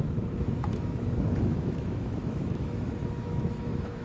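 Low, uneven rumble of wind buffeting the microphone outdoors, with a faint steady hum underneath.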